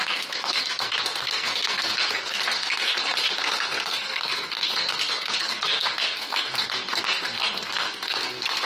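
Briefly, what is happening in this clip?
Audience applauding with many hands clapping together.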